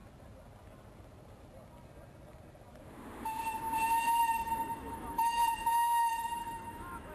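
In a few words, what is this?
steam whistle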